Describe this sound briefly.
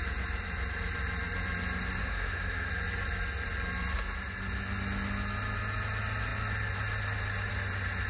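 Suzuki GSX-R sport bike's inline-four engine running at a steady cruise, heard from a camera on the fairing, with wind and road noise.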